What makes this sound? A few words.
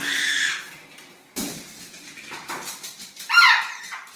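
parrot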